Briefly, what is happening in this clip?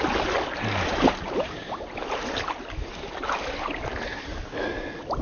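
Water sloshing and lapping with small splashes as someone moves through calm lake water toward a floating shot duck.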